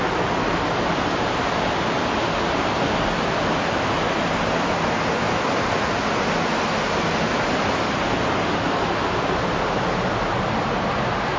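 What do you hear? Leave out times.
Steady rush of a large spring's outflow running fast over rocky rapids, an even, unbroken wash of water noise.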